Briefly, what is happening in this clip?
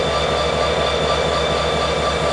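Diesel freight locomotive engine running steadily.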